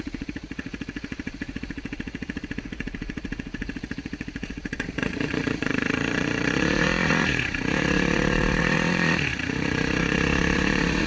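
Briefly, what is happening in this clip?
Yamaha WR426F's single-cylinder four-stroke engine idling with a steady low pulse.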